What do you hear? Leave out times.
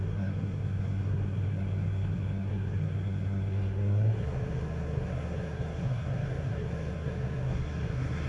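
Tow vehicle's engine running steadily on the road.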